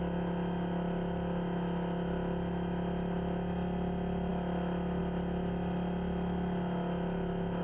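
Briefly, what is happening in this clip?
Blade 400 electric RC helicopter's motor and rotor, heard from a camera slung under its landing gear: a loud, steady hum and whine.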